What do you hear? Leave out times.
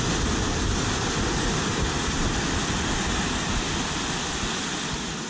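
Steady noise of sea surf breaking on the beach, with wind rumbling on the microphone.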